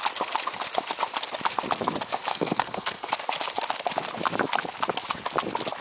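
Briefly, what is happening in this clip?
Hooves of several gaited horses beating fast and steadily on a dirt-and-gravel track, the ridden horse's own hoofbeats closest, as the group moves along in a smooth gait.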